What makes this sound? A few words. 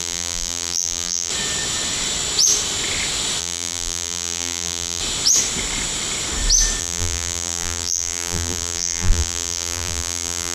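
birds and insects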